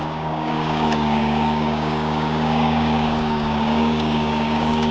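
Toro 60V Flex Force 22-inch battery-powered lawn mower running and cutting grass: a steady hum from the motor and spinning blade, stepping up slightly in pitch about a second in.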